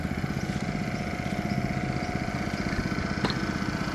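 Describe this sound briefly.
Small engine-driven water pump running steadily at a constant speed, circulating dam water through the tea tree oil still's condenser coil.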